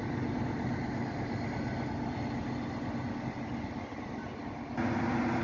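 Diesel train engine idling, a low steady rumble. A little over four seconds in it cuts abruptly to a louder idle with a steady low hum.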